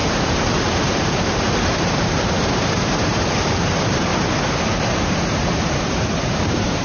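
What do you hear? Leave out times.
Small forest waterfall cascading over rocks: a steady rush of water.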